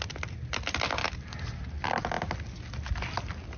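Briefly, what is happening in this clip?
A wooden pole jabbing and levering through charcoal and charred debris in soil, giving a few short crunching, crackling bursts.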